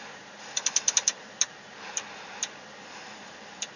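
Small plastic clicks from the 2018 Mercedes CLS's centre-console touchpad and controller being worked through the infotainment menus. A quick run of about six clicks comes about a second in, then single clicks at uneven gaps.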